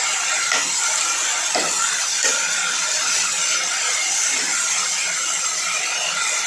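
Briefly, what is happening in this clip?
Steel ladle stirring grated carrots in a non-stick pan, knocking and scraping against the pan, over a steady frying sizzle.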